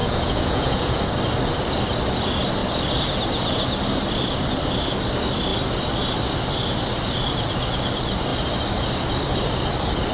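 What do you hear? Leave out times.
Night insects chirping in a steady, pulsing chorus.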